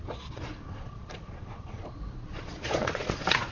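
Glossy pages of a large atlas being turned by hand: a few faint taps, then a quick papery rustle and flap about two and a half seconds in.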